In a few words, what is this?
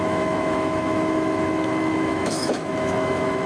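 concrete pump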